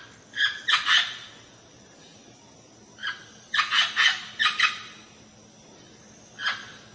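Green Amazon parrot calling: three bursts of short, loud squawks about three seconds apart, several calls in each burst.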